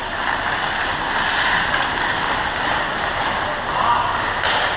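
Ice hockey game in an indoor rink: a steady wash of arena noise, a short distant shout about four seconds in, and a single sharp knock about half a second later.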